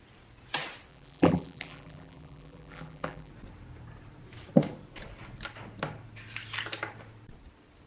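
Heavy power transformers being handled on a plywood board: a few sharp knocks and dull thumps as they are set down and shifted, the strongest about a second in and again near the middle. Lead wires are rustled and clicked between them, and near the end a cloth rubs over a transformer's casing.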